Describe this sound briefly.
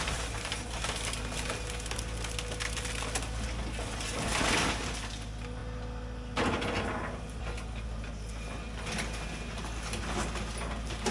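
An excavator's diesel engine runs steadily while its bucket and thumb tear apart a small wooden, sheet-metal-clad outbuilding. Wood cracks and splinters and the structure crunches.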